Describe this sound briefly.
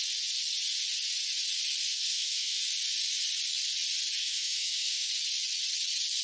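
Steady, loud, high-pitched hiss with no low sound under it, unchanging throughout.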